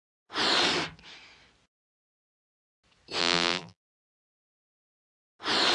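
Three breathy puffs of blown air, each about half a second with a short fading tail and spaced about two and a half seconds apart, inflating a balloon.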